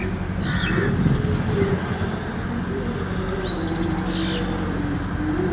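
A steady drone whose pitch slowly wavers up and down, with a few short bird chirps over it.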